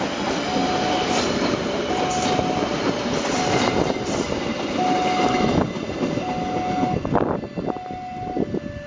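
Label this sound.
train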